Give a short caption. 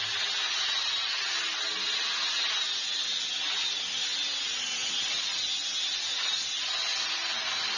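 Electric round-pad sander running against a wooden board, a steady high whine over a rough grinding hiss as it sands down dried homemade wood filler made of wood glue and sanding dust.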